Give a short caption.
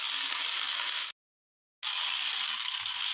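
Many small magnetic metal balls rattling and clattering against each other, in three spells separated by short gaps, each starting and stopping abruptly.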